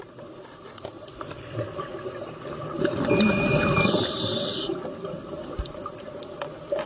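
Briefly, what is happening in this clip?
Scuba breathing heard underwater: about six breaths, each a short hiss from the regulator with a faint whistle and a gush of bubbling exhaust, over a steady watery rumble.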